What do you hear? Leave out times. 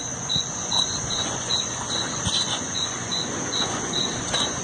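Night insects chirping.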